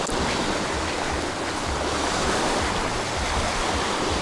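Small waves washing onto the shore with wind on the microphone, and a single sharp click just after the start.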